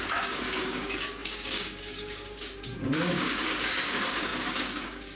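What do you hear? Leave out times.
Dry pasta rattling out of a plastic bag as it is shaken and poured into a frying pan.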